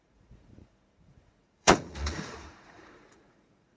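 A single SKS rifle shot about two seconds in: a sharp crack, then a rolling echo that fades over about a second and a half. A few faint knocks come before it.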